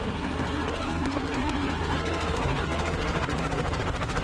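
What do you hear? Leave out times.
Light two-blade helicopter running: a loud, steady engine and rotor drone as it flies in and sets down with the rotor still turning.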